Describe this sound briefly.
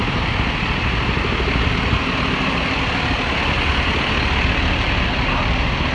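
Fire truck diesel engines idling: a steady, constant low rumble.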